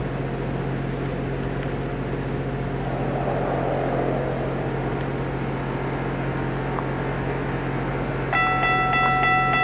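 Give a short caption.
Steady background hum.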